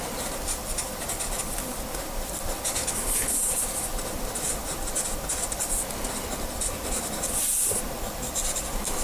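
Arrtx marker's fine nib scratching and dabbing faintly on sketchbook paper in many short strokes as small stamens are drawn into the flowers, with two slightly longer strokes about three and a half and seven and a half seconds in.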